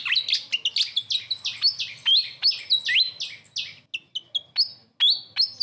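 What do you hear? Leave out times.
Fantail singing.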